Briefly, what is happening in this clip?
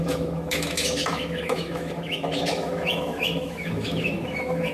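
Two Beyblade spinning tops spinning on a wooden chair seat: a steady whirring hum that slowly fades, with short high chirps and scrapes over it.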